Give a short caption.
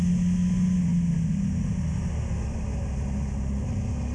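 Motorcycle engine running under way on a winding road, the engine note rising and falling gently with the throttle through the bends.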